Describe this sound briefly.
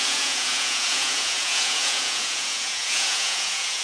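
Handheld electric drill with a paddle mixer churning a slurry of household organic waste and water in a plastic bucket: a steady motor whir over the loud hiss of the churning mix, with the motor's pitch wavering.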